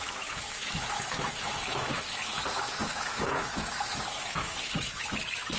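Tap water running and splashing into a plastic colander of mushrooms as they are rinsed and rubbed by hand, with irregular sharper splashes, the loudest about halfway through.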